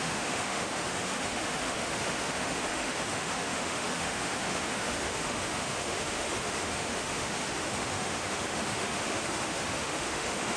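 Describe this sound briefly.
Heavy rain falling in a steady downpour, a dense even noise that doesn't let up.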